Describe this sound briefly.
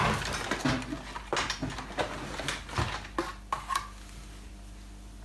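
Handling noise on a tabletop.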